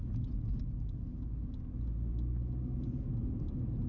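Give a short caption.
A car driving at steady speed: a low, even rumble of road and engine noise, with light rattling ticks over it.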